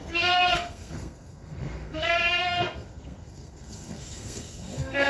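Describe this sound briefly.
Goats bleating.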